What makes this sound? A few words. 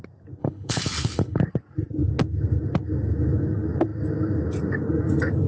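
car interior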